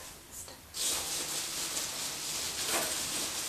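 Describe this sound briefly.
Hands rummaging through a cardboard shipping box filled with foam packing peanuts and shredded kraft paper.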